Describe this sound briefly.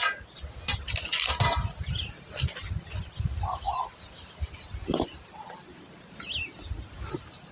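Steel crowbar striking and prying at a cracked boulder: an irregular series of sharp metallic clinks of iron on stone.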